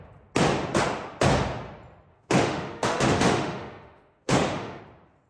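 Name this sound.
rifle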